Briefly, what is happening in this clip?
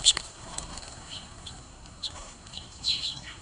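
Small songbirds chirping at a seed feeder.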